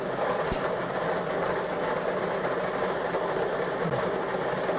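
Lottery ball draw machine running with a steady noise as the numbered balls clatter around inside its clear chamber, with one sharp click about half a second in.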